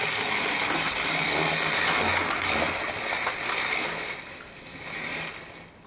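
Model train running past on the track, its locomotive's motor giving a loud, noisy whir with scattered clicks, fading away as the train moves off about four and a half seconds in.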